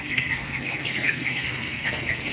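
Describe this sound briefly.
A large flock of broiler chickens calling all at once, a dense, steady chorus of short cheeps and clucks.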